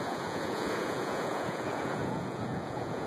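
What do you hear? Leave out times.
Ocean surf: waves breaking and washing through shallow water in a steady, unbroken rush.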